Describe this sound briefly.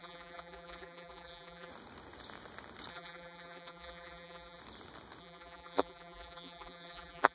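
A steady hiss of outdoor noise, with a few sharp clicks and knocks from a handheld phone being handled.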